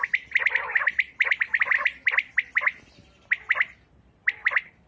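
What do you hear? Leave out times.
Many caged quails calling together. Short, sharp calls repeat and overlap one another without a break. These are quails kept as calling birds for quail hunting.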